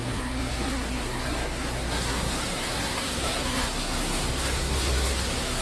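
Waterfall water rushing down: a steady noisy rush that grows brighter from about one and a half seconds in until shortly before the end.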